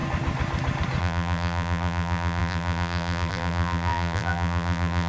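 A small engine idling steadily with a fast, even low putter, with a few faint sharp clicks over it about halfway through.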